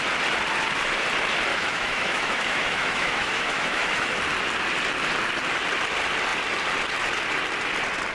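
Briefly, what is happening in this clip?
Applause.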